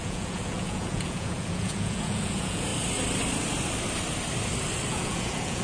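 Steady roadside traffic noise from a queue of idling, slow-moving cars and motorbikes, with a crowd's voices mixed in.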